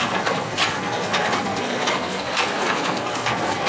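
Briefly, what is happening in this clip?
A narrow-gauge freight train of empty steel tipper skip wagons rattling and clanking along the track, a dense run of sharp clicks and knocks, with a small locomotive's engine running under it.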